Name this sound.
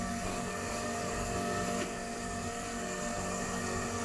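forklift hydraulic pump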